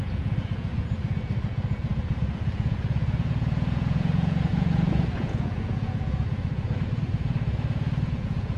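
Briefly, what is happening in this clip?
Steady rumble of engines and tyres in slow street traffic, heard from a moving vehicle, with wind buffeting the microphone.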